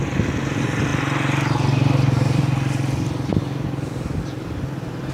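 A motor vehicle's engine humming at a steady pitch as it passes, growing louder to about two or two and a half seconds in and then fading. A single sharp click a little past halfway.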